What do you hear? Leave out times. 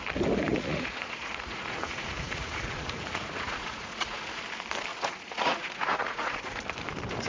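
Mountain bike rolling over a rocky dirt trail: tyres crunching on gravel and loose stones, with a dense patter of small clicks and knocks from the bike jolting over bumps, and a couple of louder thumps.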